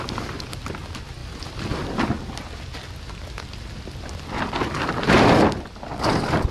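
Silver plastic tarp crinkling as it is unfolded, then shaken out with a loud whoosh about five seconds in and a smaller whoosh a second later.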